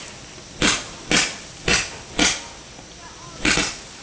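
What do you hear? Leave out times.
A Roman candle firing a long string of sharp pops, one for each ball it shoots, irregularly spaced and sometimes two in quick succession.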